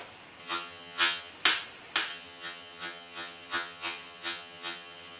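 A series of about a dozen sharp clicks or taps, irregularly spaced at roughly two a second, each with a brief ring.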